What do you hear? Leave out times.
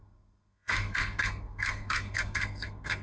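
Brush dusting a laptop logic board.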